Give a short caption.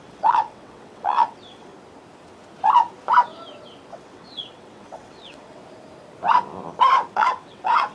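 Muscovy ducks mating.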